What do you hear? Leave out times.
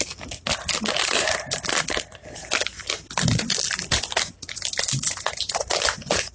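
Foil Pokémon booster pack being torn open and handled, a dense, irregular crinkling crackle that comes in spurts with short gaps.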